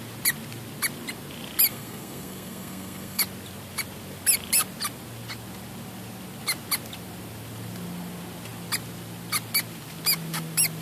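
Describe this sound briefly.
Mouse squeaking as a grass snake swallows it: short, high-pitched squeaks in quick runs of several at a time, repeated on and off.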